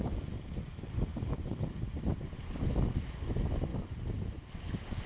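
Wind buffeting the camera microphone: an uneven low rumble that rises and falls in gusts.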